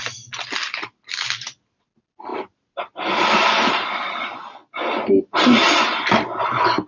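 Aluminium foil crinkling and rustling in several separate bursts as foil packets are handled and opened, the longest burst about two and a half seconds in.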